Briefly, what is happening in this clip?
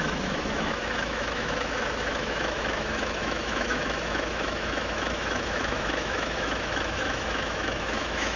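Steady engine noise, like a heavy vehicle idling.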